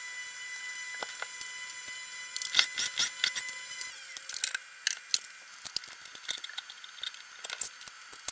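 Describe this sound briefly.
Ceiling-fan mounting hardware being taken down from the joists: scattered clicks, rattles and knocks of screws and metal parts.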